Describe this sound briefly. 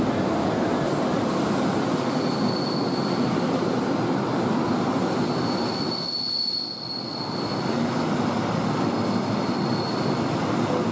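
Diesel-hauled freight train passing close by.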